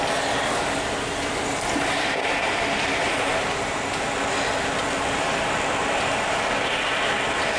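Steam iron hissing as it puts out steam onto heat-moldable quilt batting. A steady hiss that swells briefly about two seconds in.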